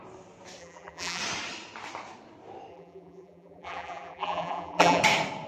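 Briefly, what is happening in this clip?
Mason's trowel scraping and tapping on mortar and stone while granite stair treads are set, in about seven separate short strokes that each start suddenly and fade away.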